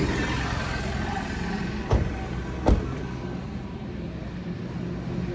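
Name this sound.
car door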